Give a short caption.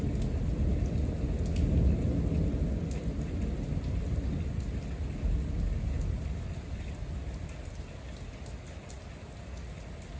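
Heavy rain falling steadily, with drops pattering near the microphone.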